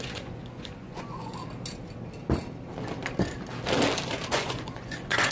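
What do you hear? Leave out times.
Sheets of magazine paper crinkling and rustling as they are handled over a spray-painted canvas, with irregular clicks, and a couple of short hisses from an aerosol spray-paint can.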